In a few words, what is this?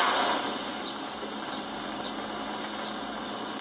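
welding arc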